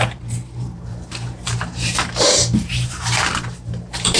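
Sticker paper being handled and laid down on a wooden table: a few short rustles and slides, the longest about halfway through, over a steady low hum.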